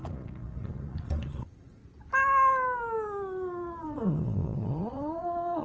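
Kitten's threat yowl: a long wail that slowly falls in pitch and breaks into a low growl, then a second wail that rises, holds and sinks into another growl. A defensive warning call at a person the kitten takes for a stranger.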